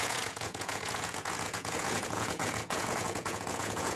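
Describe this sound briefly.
Strings of firecrackers going off in a dense, continuous crackle of rapid bangs.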